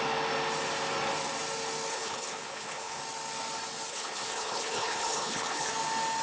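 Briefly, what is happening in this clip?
CNC router spindle running at speed with a steady whine over a hiss of cutting as a V-groove bit cuts aluminium composite panel.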